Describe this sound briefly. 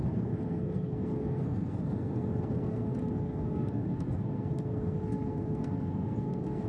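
Cabin noise inside a Swiss Airbus A321-212 with CFM56 engines: a steady, loud rush of engine and air noise.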